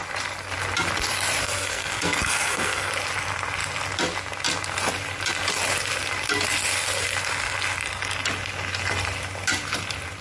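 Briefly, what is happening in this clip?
A utensil stirring creamy macaroni in a stainless steel pot, scraping and clicking against the pot many times over a faint steady sizzle as the dish simmers.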